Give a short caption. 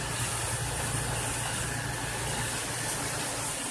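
Asphalt paver's diesel engine running steadily with a low hum, over a steady hiss.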